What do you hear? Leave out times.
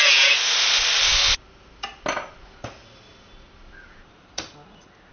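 DeWalt angle grinder with a cutting disc cutting through a flat steel bar.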